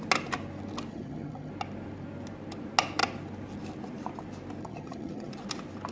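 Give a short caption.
Screwdriver turning out the screws of a plastic wall light-switch plate: irregular small clicks and scrapes of metal on the screw heads and plastic, over a faint steady hum.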